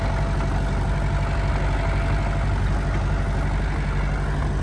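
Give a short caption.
Heavy diesel engine of earthmoving machinery running steadily.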